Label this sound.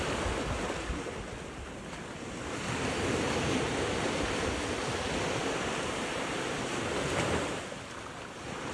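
ocean waves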